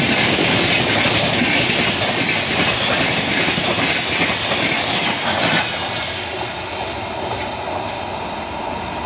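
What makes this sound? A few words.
train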